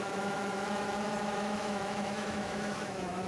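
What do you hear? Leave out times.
Quadcopter drone carrying a baited fishing line.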